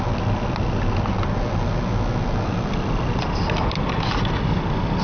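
Steady low rumble heard from inside a vehicle's cabin, with a single sharp tick about half a second in and a cluster of ticks and clicks about three and a half seconds in.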